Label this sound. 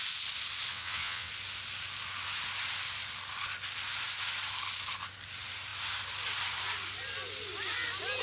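noise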